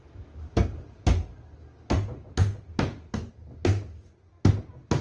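Plywood back panel of a speaker cabinet being knocked into place by hand: about ten sharp wooden knocks, irregularly spaced.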